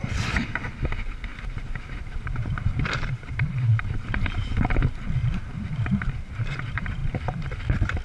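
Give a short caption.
Water splashing and sloshing at the foot of the bank, with heavy knocks and rubbing on the microphone.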